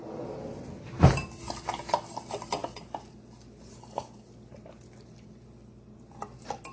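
Stemmed drinking glass knocked and clinked as a straw is put into it: one sharp knock about a second in, then a quick run of light clinks and taps that thins out, with a few more near the end.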